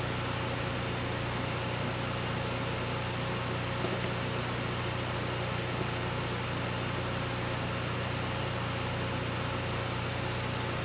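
Electric fan running steadily: a constant low hum under an even rush of air, with a few faint light taps.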